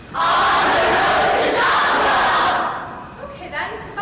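A crowd of voices shouting and cheering together at full volume. It bursts in about half a second in, holds for a little over two seconds, then dies down to scattered voices near the end.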